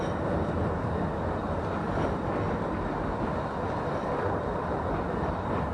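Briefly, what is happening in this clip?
Tram running along its rails: a steady rolling and running noise that grows gradually louder, with a few faint clicks.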